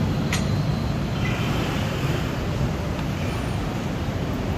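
Steady city road traffic noise from cars passing on the street, with one brief sharp click about half a second in.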